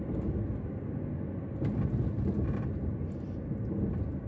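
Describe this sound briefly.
Car driving, heard from inside the cabin: a steady low rumble of engine and tyres on the road.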